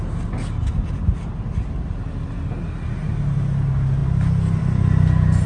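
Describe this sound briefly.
Road traffic going by.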